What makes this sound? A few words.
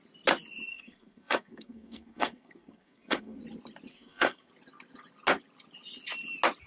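clay slab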